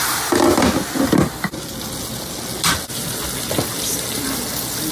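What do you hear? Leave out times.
Wooden spoon stirring lamb and eggplant in a Presto electric skillet.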